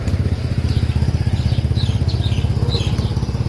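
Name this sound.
road traffic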